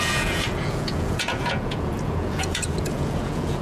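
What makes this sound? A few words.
metal rail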